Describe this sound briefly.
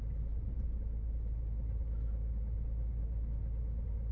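Scania S500 heavy truck driving on the open road.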